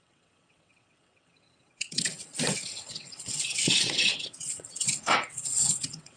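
Silence, then from about two seconds in a long gold-tone metal link chain jangles and clinks as it is handled and laid out.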